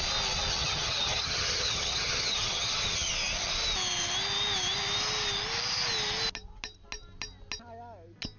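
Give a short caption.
A power tool cutting wood, its motor pitch wavering up and down under load.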